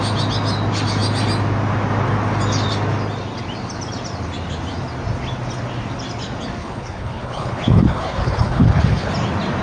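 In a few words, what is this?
finch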